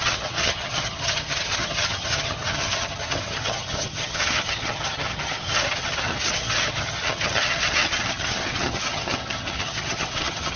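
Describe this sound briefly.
Aquajet Aqua Cutter 710V hydrodemolition robot's high-pressure water jet blasting away concrete from a quay wall: a loud, dense, crackling hiss that holds steady throughout, over a steady low engine hum.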